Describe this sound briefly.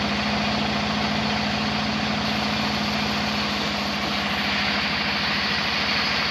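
Large sawmill band saw running with a steady hum while a log is fed into the blade.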